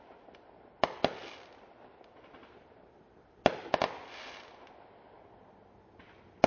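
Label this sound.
fireworks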